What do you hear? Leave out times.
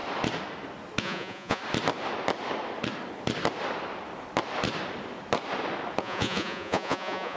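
Aerial fireworks going off in a rapid, continuous barrage.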